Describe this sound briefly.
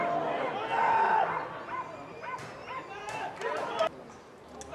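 Men's voices shouting and calling across a football pitch during play.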